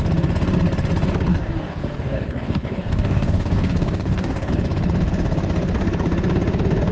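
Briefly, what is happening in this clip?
Baja Dirt Bug mini bike's small single-cylinder engine running steadily at full throttle under a rider. The throttle stop screw is set so that it tops out at about 16 mph.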